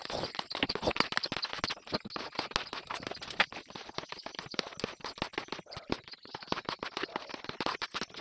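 Flat hand-held spreader scraping yellow contact glue across a plywood panel: a dense, irregular scratching that goes on throughout.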